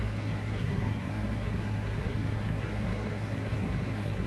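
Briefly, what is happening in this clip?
Helicopter in steady flight heard from inside the passenger cabin: a loud, constant low drone of rotor and engine with a thin steady high whine over it.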